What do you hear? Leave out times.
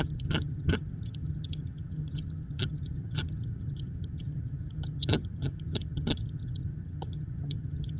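Underwater sound at a submerged camera.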